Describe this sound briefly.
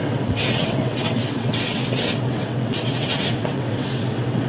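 Sharpie permanent marker writing on a painted wall: a series of short, faint, scratchy pen strokes as a signature and date are written. A low steady hum runs beneath.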